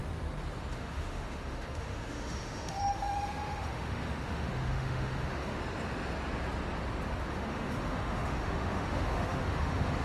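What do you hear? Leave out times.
Road traffic on a multi-lane city street.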